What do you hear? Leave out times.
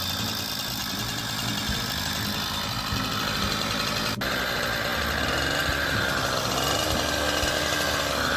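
Riga D8 single-cylinder two-stroke engine on a homemade motorized bicycle, running steadily.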